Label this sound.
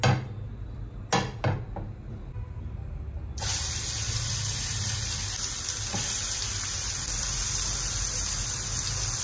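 frying food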